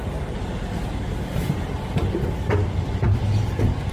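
Footsteps on pavement, four steps about half a second apart in the second half, over a steady low rumble of vehicles.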